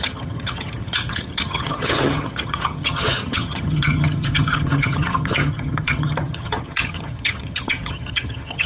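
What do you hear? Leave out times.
Close-up chewing and biting sounds of people eating fried rice and vegetable stew, with frequent sharp clicks of metal spoons against ceramic plates and a bowl.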